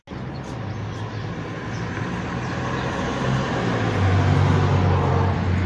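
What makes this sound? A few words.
car engine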